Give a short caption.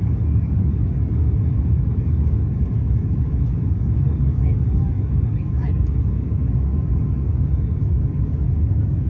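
Cabin noise of an ATR 72 turboprop airliner on approach: the steady, loud low drone of its engines and propellers, with a faint steady whine above it.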